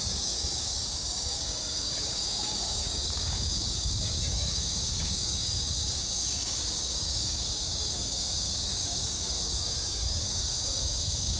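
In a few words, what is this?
insects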